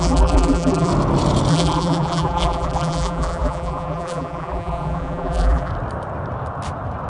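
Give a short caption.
Scraping and clicking as a hooked ladyfish is pulled in on the line and handled, the fish held in the hand and the lure worked loose. These scattered clicks sit over a steady low rumble.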